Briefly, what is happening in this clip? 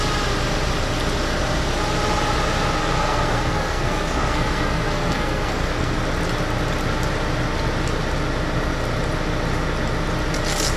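Mini 250 FPV racing quadcopter's motors and propellers whining, the pitch shifting as the throttle changes, over a steady hiss.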